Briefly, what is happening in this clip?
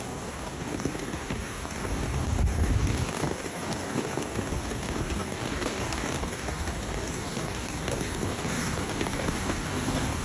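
Steady rain falling and pattering.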